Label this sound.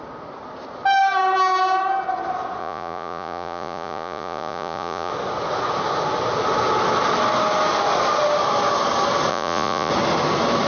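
freight train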